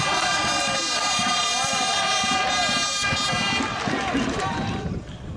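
A spectators' air horn sounding in one long, steady blast over shouting fans celebrating a goal, the horn dying away about four and a half seconds in.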